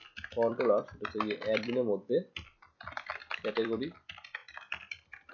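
Typing on a computer keyboard, a quick run of key clicks as a terminal command is entered, with a voice speaking over it.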